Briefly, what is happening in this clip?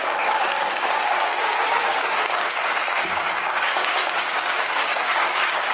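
Audience applauding steadily in a small room, dense clapping throughout, with a few voices calling out over it.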